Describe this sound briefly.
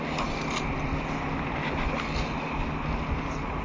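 Wind on the microphone over small waves lapping around a wading angler, with a steady low hum underneath.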